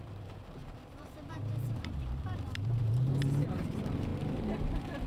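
Dodge Challenger R/T's 5.7-litre V8 heard from inside the cabin under hard acceleration. Starting about a second in, the engine gets louder and rises in pitch, dips once, then climbs again and stays loud.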